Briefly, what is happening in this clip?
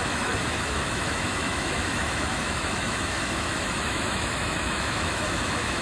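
Steady rush of water from Upper Tahquamenon Falls, a wide waterfall pouring over a rock ledge, an even unbroken noise with no change in level.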